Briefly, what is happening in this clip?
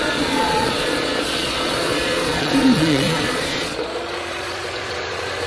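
Electric power saw cutting metal: a steady, loud grinding whine with metallic ringing tones.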